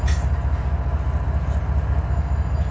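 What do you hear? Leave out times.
Norfolk Southern diesel locomotives pulling a freight train slowly away: a steady low engine rumble with a faint steady tone above it and a few sharp clicks at scattered moments.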